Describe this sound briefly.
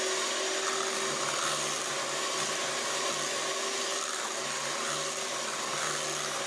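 Electric hand mixer running steadily at one speed, its twin beaters whipping a runny cheesecake batter in a glass bowl.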